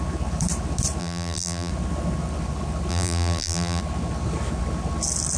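Fingers tapping and handling a smartphone, picked up by its own microphone: a few faint, sharp clicks at irregular intervals, the last a little after the middle, over a steady low hum, with a short hissy rustle near the end.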